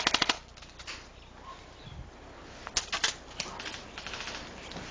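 Airsoft rifle firing a rapid full-auto burst of BBs that stops about half a second in, followed around three seconds in by a short burst of a few more shots.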